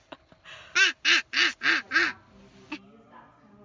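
A woman laughing: a quick run of five loud "ha" bursts, each rising and falling in pitch.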